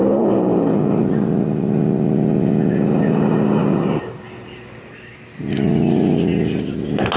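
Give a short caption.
Domestic cat growling.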